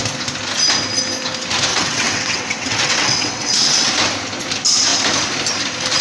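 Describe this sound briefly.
Flow-wrap packing machine with an automatic feeder running.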